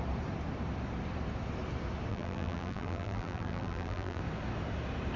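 Steady road and engine rumble of a yellow taxi driving through city traffic, heard from inside the cab.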